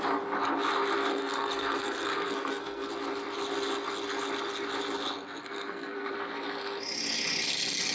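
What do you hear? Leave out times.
Drill press running with a steady motor hum while its bit bores dowel holes into timber, the cutting noise coming in a few separate spells as the bit is fed in.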